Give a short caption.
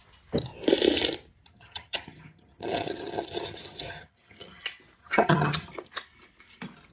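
Noodle soup being eaten: slurping of noodles and broth in several separate goes, with chopsticks and spoon clinking against a ceramic bowl.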